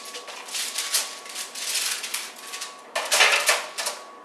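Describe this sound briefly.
Irregular crinkling of aluminium foil and clicks of metal tongs on a foil-lined baking sheet as racks of ribs are turned over.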